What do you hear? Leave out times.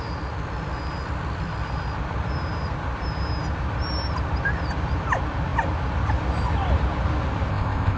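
Heritage train passing close by.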